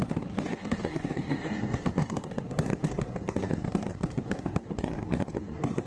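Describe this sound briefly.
Fireworks going off without a break.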